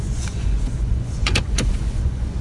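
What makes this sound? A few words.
sunglasses holder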